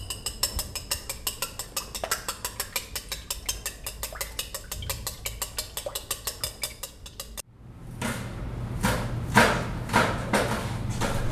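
Chopsticks beating eggs in a porcelain bowl: rapid, even clicking of about five strikes a second that stops abruptly. Then a cleaver chopping green onions on a cutting board: a series of heavier knocks, the loudest near the end.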